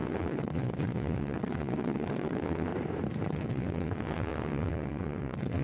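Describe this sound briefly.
Aerial fireworks shells bursting in a dense, continuous barrage of bangs and crackles over a heavy low rumble.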